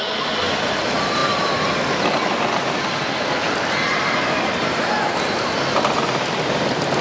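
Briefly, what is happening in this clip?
Crowd noise and indistinct voices in a large indoor arena: a steady, echoing wash of sound.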